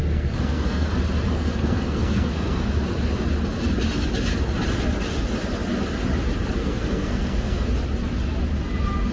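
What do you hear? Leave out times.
Diesel-hauled passenger train running close by.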